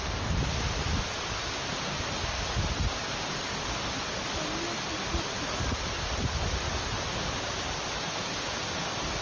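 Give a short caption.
Steady rush of a shallow mountain stream and small waterfalls cascading over rocks.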